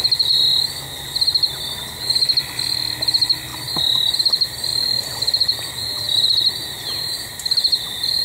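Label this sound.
insects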